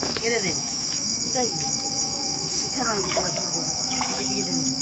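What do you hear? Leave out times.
A steady, high-pitched insect chorus with a faint even pulsing runs throughout, with indistinct voices of people in the background.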